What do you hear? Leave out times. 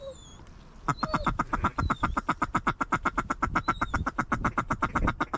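Mallard duck call blown by a hunter working incoming ducks: a string of short quacks.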